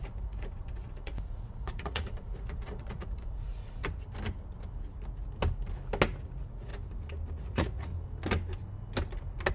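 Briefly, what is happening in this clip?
Scattered clicks, taps and knocks from a screwdriver and a VW Jetta's plastic dashboard trim as the radio is screwed into its dash kit and the trim panels are pressed back into place.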